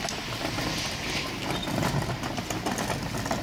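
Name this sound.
traffic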